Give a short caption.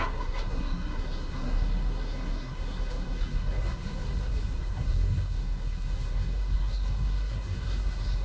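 Steady low outdoor rumble.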